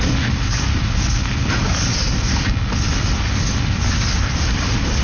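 Chalk scratching on a blackboard in a run of short strokes, faint, as the lecturer writes.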